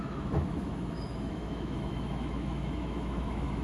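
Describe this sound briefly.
Osaka Metro 30000 series subway car running, heard from inside.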